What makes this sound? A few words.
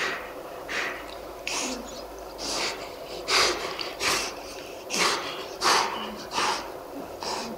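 dog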